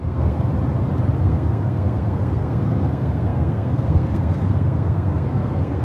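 Steady low rumble of a car's road and engine noise heard from inside the cabin.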